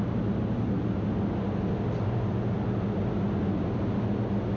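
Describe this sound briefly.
A steady low mechanical hum made of several held tones.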